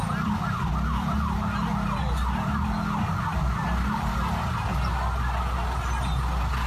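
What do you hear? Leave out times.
A siren sounding in fast, evenly repeating sweeps over the steady low rumble of a vehicle engine in traffic.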